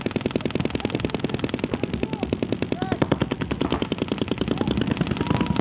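Several paintball markers firing rapid, overlapping streams of shots at once, a dense continuous rattle of pops that never stops.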